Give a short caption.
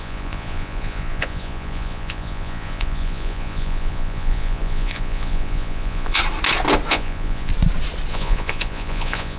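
Small metallic clicks and taps of hand tools on the rocker arms and adjusting screws of a Honda Civic's exposed valvetrain during a valve adjustment, some single and some in quick runs.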